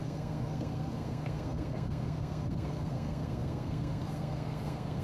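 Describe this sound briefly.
Steady low hum of an idling vehicle engine, with a few faint clicks and rustles from handling the door tools.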